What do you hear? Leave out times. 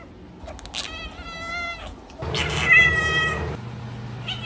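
A tabby cat meowing over and over.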